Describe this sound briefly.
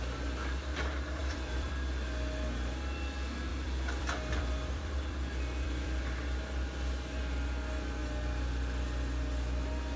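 Komatsu PC130 hydraulic excavator's diesel engine running steadily under load while it digs, with a steady hydraulic whine and occasional sharp knocks.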